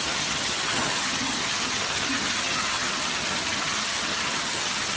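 Steady hiss of falling and running water in a water park's shallow play pool, sounding like heavy rain.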